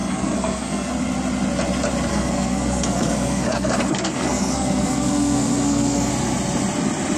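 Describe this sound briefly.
Komatsu crawler excavator's diesel engine running steadily under working load as the bucket digs and moves soil, with scattered knocks and scrapes from the bucket and earth.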